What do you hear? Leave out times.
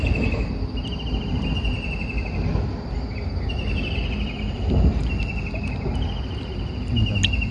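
Insects calling.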